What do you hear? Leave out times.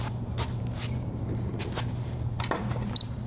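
Self-balancing two-wheeled scooter with a foot stepping around it.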